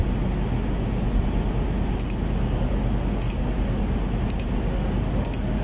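Computer mouse button clicked four times about a second apart, each a quick pair of sharp clicks, over a steady low hum.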